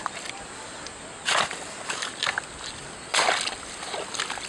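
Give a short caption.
Chopping.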